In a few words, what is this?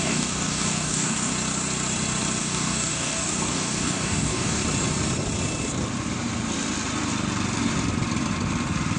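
sawmill engine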